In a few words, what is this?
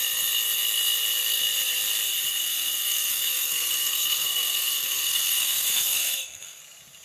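angle grinder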